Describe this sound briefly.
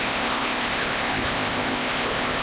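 Steady rushing of water churned up in the wake of a river tour boat under way.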